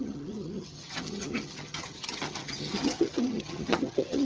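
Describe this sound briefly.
Several pigeons cooing again and again in low coos that rise and fall.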